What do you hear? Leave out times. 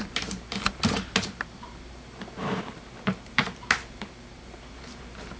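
A cat digging and scratching in pulp paper-pellet litter inside a hooded plastic litter box.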